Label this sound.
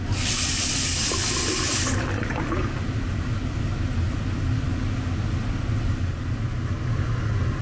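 faucet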